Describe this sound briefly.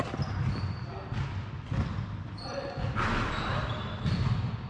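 Doubles badminton rally: rackets striking the shuttlecock in sharp cracks, with shoes squeaking and footsteps thudding on a wooden sports-hall floor, echoing in the large hall.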